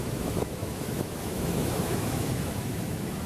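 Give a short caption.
Ocean surf breaking and foam washing up the sand, with wind buffeting the microphone.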